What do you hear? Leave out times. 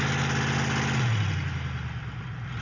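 Ford pickup truck's engine revving hard while it strains to tow a car.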